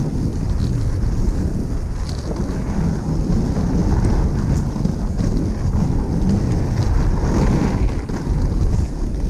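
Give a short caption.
Wind buffeting the camera microphone, mixed with the rumble of 110 mm triskate wheels rolling over asphalt.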